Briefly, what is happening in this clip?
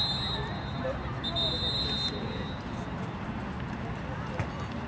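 Unintelligible sideline voices chattering and calling out over a steady low hum.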